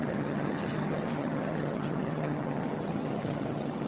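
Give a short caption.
Steady rushing of wind and lake water lapping around floating wooden dock sections.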